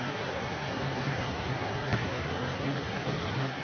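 Steady low hum with an even hiss, and one faint click about one and a half seconds in.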